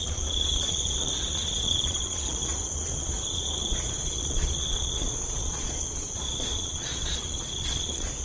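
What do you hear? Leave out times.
Steady insect chorus: a continuous high-pitched chirring in several layers, over a low rumble.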